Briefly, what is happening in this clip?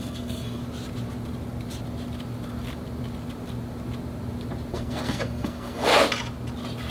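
Scattered rustling, scraping and tapping as adhesive-backed foam strip is peeled and pressed along the edge of a sheet-metal fan shroud, over a steady low hum.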